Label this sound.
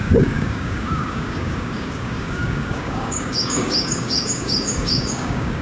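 bird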